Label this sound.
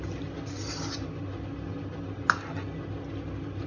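wok stirring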